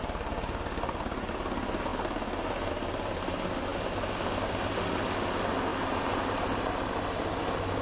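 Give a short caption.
Helicopter running steadily.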